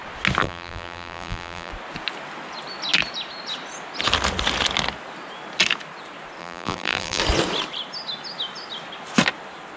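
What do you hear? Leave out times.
Irregular sharp knocks, about fifteen of them with uneven gaps, with short scraping rustles between some of them.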